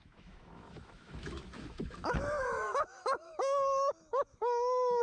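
A man's excited, drawn-out yells of delight over a big bass: a falling cry about halfway through, then two long, loud held shouts near the end, after some rustling and water noise.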